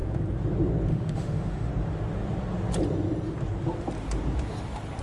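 Steady low rumble of wind buffeting the camera's microphone on an open boat, with a few faint clicks and knocks as a hand rummages in the bait well.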